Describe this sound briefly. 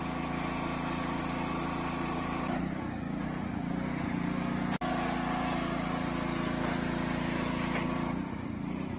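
Small gas-engine pressure washer running steadily, with the hiss of its water spray.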